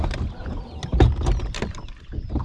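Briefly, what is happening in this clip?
Knocks, clicks and clunks of gear being handled on a bass boat's front deck.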